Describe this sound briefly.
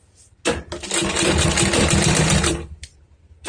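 Usha sewing machine stitching a zip onto tracksuit fabric: a short run of rapid, even stitching, a brief stop.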